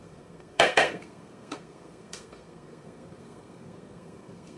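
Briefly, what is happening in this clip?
Spoon knocking and clinking against avocado skin and the clear plastic Tupperware Quick Chef bowl as avocado flesh is scooped out and tapped into it.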